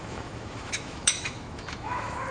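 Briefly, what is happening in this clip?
Scattered sharp metallic clinks and ticks of a hand tool working a hex plug on a Land Rover Discovery 3's rear differential, a few of them ringing briefly.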